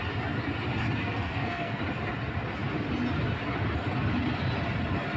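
Pakistan Railways passenger coaches rolling past close by, their wheels rumbling steadily on the rails, with a few sharper knocks near the end.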